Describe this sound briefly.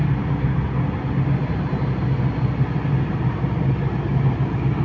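Kobelco SK200 hydraulic excavator running: its diesel engine hums steadily and swells at intervals as the arm and bucket dig mud out of a ditch.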